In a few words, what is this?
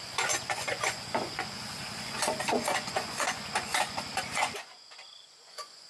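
insects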